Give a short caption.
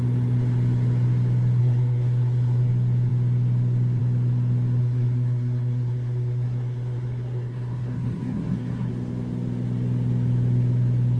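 Cabin drone of a twin-engine piston aircraft in flight, propellers and engines running steadily with a strong low hum.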